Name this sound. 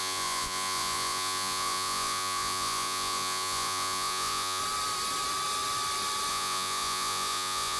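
drone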